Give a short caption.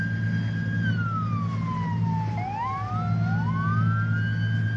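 Coast guard patrol boat's siren wailing in a slow repeating cycle: each wail rises quickly, holds.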